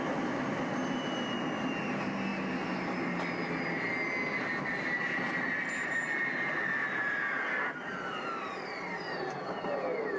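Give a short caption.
Electric passenger train running, heard from the driver's cab: a steady rumble of wheels on track under a whine from the traction equipment.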